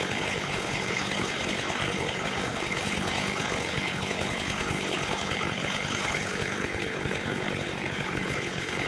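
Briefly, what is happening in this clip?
Chainsaw cutting through a large tree trunk during felling.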